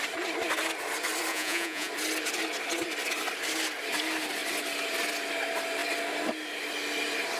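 Shop vacuum running, its hose sucking up metal chips from a CNC mill's Y-axis way, with scattered clicks through the steady motor noise. It starts abruptly and shuts off near the end.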